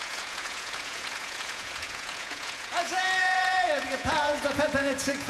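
Crowd applauding. About two and a half seconds in, long held pitched notes start over the applause, the first sliding down in pitch before settling on a lower note.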